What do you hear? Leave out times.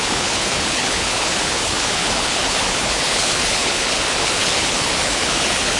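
Steady rushing of water from the creek, an even hiss with no rhythm.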